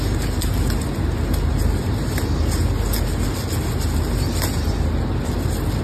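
Steady low background rumble of outdoor ambience, with a few faint ticks scattered through it.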